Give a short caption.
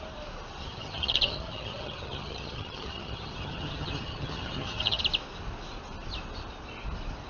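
Finches calling.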